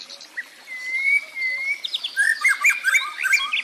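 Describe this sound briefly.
Small birds chirping and trilling almost without pause, with many quick whistled notes and fast repeated trills overlapping, over a faint steady hiss.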